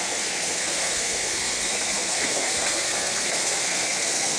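Cetti Falls waterfall pouring steadily into the pool at its base: a constant, even rush of falling water.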